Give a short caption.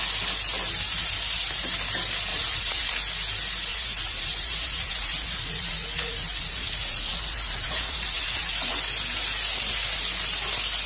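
Sliced onions, garlic, curry leaves and green chillies sizzling steadily in hot oil in a nonstick pan, with a spatula stirring them and now and then tapping or scraping the pan.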